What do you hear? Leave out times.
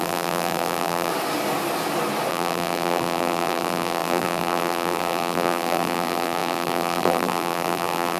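Haier HW80-B14979 front-loading washing machine taking in water during its wash cycle.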